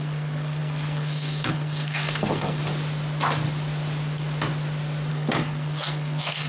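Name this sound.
adhesive tape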